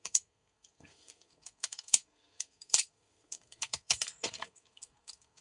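Pliers snapping and crunching plastic and bits off scrap electrical parts to free the brass: irregular sharp clicks and cracks with small pieces clattering, the loudest about two and three seconds in and a quick run of them around four seconds.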